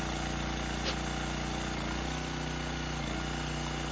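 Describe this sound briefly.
Gas engine of a hydraulic log splitter running steadily.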